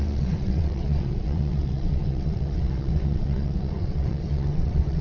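Wind buffeting the microphone outdoors: a steady, rough low rumble with a faint hiss above it.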